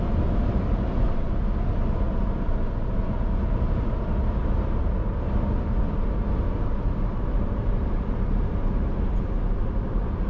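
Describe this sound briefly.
Supercharged Toyota Land Cruiser V8 SUV driving, with a steady rumble of engine and road noise.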